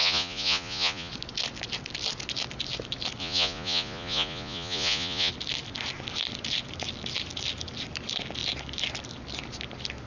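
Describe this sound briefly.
Striped skunk eating out of a hand: a fast, irregular run of sharp, close-up chewing and crunching clicks.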